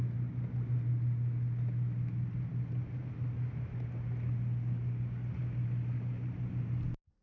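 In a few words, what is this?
motor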